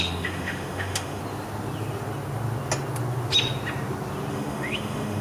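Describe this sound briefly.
Songbirds calling.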